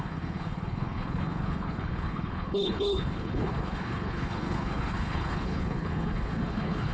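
Steady vehicle engine and road noise, with two short horn beeps in quick succession about three seconds in.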